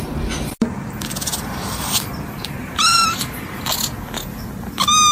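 A kitten meowing twice in a high, thin voice: a short meow about three seconds in, then a longer one that falls slightly in pitch near the end.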